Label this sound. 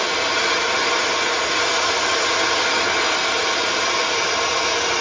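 blowtorch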